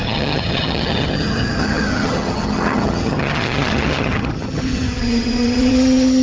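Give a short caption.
Small camera drone's electric motors and propellers heard from on board: a steady buzzing whine over wind rush.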